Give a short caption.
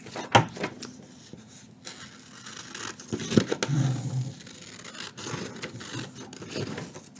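Sheets of printer paper rustling and sliding as printed pages are handled and laid on top of one another, with scattered light clicks and taps.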